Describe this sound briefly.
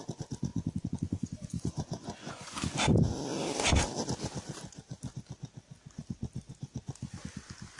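A hedgehog huffing and puffing like a steam engine, the defensive sound of a disturbed hedgehog with its spines raised.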